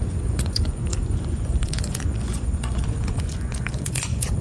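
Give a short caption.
Shell of a giant freshwater prawn being peeled and cracked by hand.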